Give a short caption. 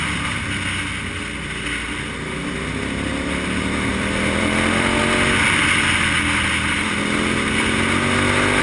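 KTM motorcycle engine under way.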